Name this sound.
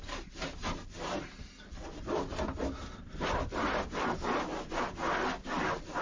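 cloth rubbing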